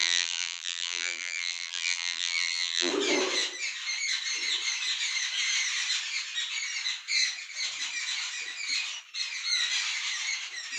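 Continuous dense chatter of many small birds chirping, with a few soft low rustles of handling, the clearest a little over two and a half seconds in.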